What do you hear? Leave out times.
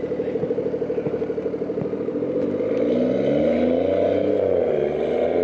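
BMW M140i's turbocharged 3.0-litre straight-six idling steadily.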